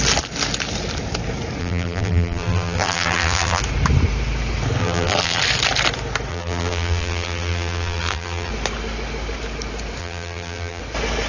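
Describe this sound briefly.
Car tyre rolling slowly over plastic bags of gel water beads on asphalt, crushing them in several bursts of crackling and popping, over the low running of the car's engine.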